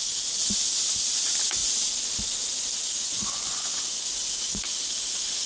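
Barbed wire being twisted into a splice by gloved hands: a few faint, separate clicks and knocks of the wire, over a steady high insect hiss.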